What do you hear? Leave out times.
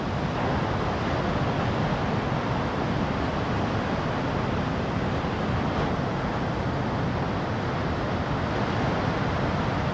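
Big ocean swell breaking on the coast, heard as a steady wash of surf noise with a low rumble underneath.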